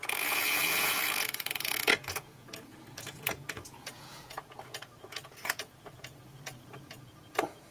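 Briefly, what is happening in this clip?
German 30-hour cuckoo clock ticking, its bellows sounding the two-note cuckoo call: one call early on.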